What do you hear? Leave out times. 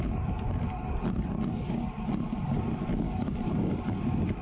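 Wind rushing over an action camera's microphone on a road bike moving at about 30 km/h, with the steady noise of the tyres rolling on the runway pavement.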